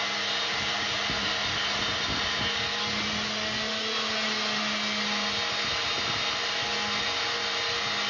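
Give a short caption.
Vertical band saw running steadily while its blade cuts along a long metal bar, giving a continuous hum with a steady whine.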